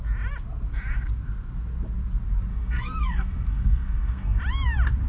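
Very young kittens mewing: short, thin, high calls that rise and fall, a few seconds apart, the two clearest in the second half, over a steady low rumble.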